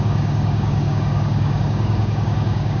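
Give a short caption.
Mercedes E63 AMG S 5.5-litre twin-turbo V8 cold-starting, heard from inside the cabin: a brief crank.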